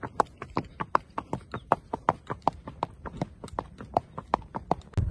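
Hoofbeats of a ridden horse on a packed dirt track, a fast, even clip-clop of about five or six hoof strikes a second. A low rumble joins in near the end.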